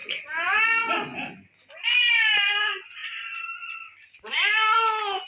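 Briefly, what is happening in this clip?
Hungry cats meowing for food.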